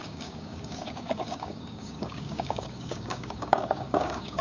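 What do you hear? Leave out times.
Small red onions being handled and peeled by hand with a large knife: irregular scraping, tapping and rustling of blade, fingers and papery onion skin.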